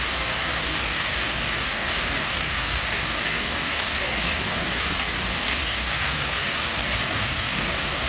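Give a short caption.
Many small fountain jets spraying water that falls and splashes into a pool: a steady hiss of falling water. A low rumble runs underneath.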